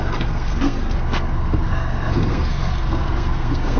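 Boat's outboard motor running steadily at trolling speed, a low even drone, with a sharp knock right at the start and a few faint clicks.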